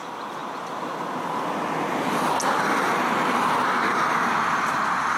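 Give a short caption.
Roller skis rolling on asphalt, a steady rushing noise that grows louder as the double-poling skiers come closer.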